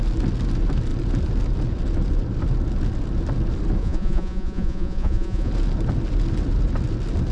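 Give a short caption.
Heavy rain falling on a moving car's windshield and body, heard from inside the cabin, over steady tyre noise on a wet road.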